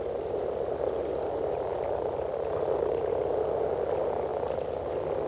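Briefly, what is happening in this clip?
A breeding chorus of over a hundred male common frogs calling together in the water: a dense, steady low growling. Common frog males have internal vocal sacs, so their mating call comes out only as a growl rather than a ringing croak.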